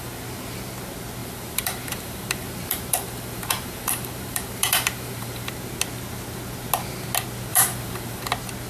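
Lock pick working the pins of an EVVA ALS euro profile cylinder during single-pin picking: scattered sharp metallic clicks at irregular intervals, over a steady low hum.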